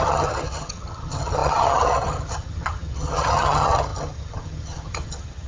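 Fineliner pen tip scratching on paper as it is drawn round with a clear plastic spirograph gear wheel inside a toothed ring, in three scratchy strokes about a second and a half to two seconds apart, with a few light clicks. A faint steady low hum runs beneath.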